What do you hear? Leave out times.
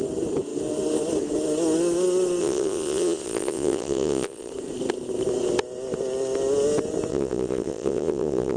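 Rotax Senior Max kart's 125 cc single-cylinder two-stroke engine at racing revs, its pitch climbing on the straights and dropping several times as the throttle comes off for corners, heard from an onboard camera.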